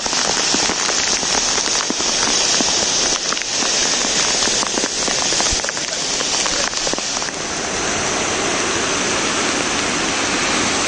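Water spilling in a thin sheet over a flooded dam's spillway crest, a steady splashing patter like heavy rain. About seven and a half seconds in, the fine splashing gives way to a smoother rush of churning water at the foot of the spillway.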